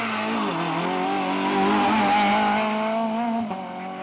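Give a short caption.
Citroën C2 R2 rally car engines revving hard and rising in pitch through the gears as the cars pass at speed, in several passes one after another.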